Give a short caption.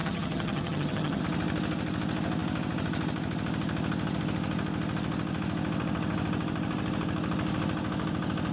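Yanmar G1000 hand tractor's single-cylinder diesel engine running steadily with a fast, even chugging while it pulls a moldboard plow through soft wet paddy soil.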